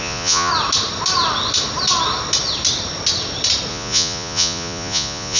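Oriental reed warbler giving its call notes: short, sharp calls repeated about two to three times a second, starting just under half a second in.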